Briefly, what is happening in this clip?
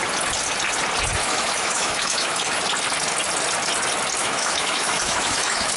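Sleet and rain falling through forest: a steady hiss with many small ticks of drops landing, and a few low thuds.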